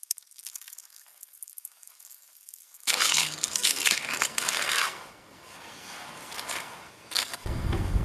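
Lime mortar being scraped and pressed into the joints of a stone wall with a pointing trowel: gritty, scratchy scraping strokes, faint at first and louder from about a third of the way in. Near the end a low rumble of wind on the microphone comes in.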